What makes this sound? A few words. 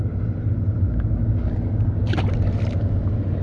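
trolling motor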